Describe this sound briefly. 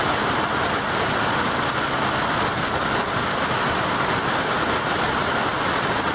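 Hailstorm: hail and heavy rain pelting down in a dense, unbroken rush of noise, with no gaps or single strikes standing out.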